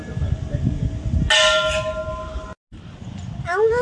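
A temple bell struck once about one and a half seconds in, ringing on in several steady tones until it cuts off abruptly just over a second later.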